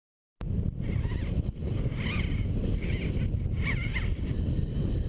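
Wind rushing over a helmet-mounted GoPro's microphone during a paraglider flight: a loud, steady low rumble of buffeting. It starts abruptly about half a second in and cuts off just after the end.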